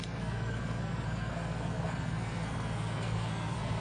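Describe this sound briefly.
Porsche Panamera Turbo's 4.0-litre twin-turbo V8 idling with a steady low hum.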